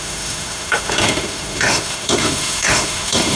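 Chopped onions sizzling in hot oil in a kadhai, with a steel ladle scraping and knocking against the pan about every half second from about half a second in as they are stirred.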